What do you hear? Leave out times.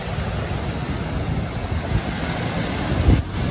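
Sea surf breaking and washing up a beach.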